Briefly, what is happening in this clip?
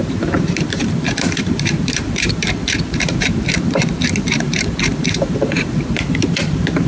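Screwdriver clicking and scraping on the terminal screws of a plastic wall switch as its wires are loosened: faint, irregular small clicks and taps.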